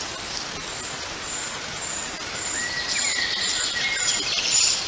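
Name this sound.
birds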